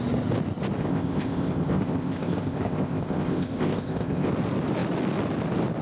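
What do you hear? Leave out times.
Motor scooter under way: its engine running with steady road noise.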